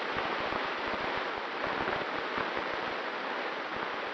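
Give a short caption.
Airflow rushing over the wing-mounted camera of a Skua FPV model plane in flight, with a faint steady whine from its electric motor and propeller.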